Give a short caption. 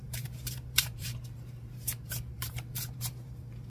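Oracle cards being shuffled by hand.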